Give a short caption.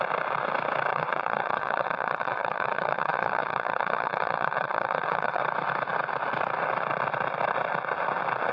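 Transistor radio speaker giving a steady static hiss, with a faint thin whistle running through it.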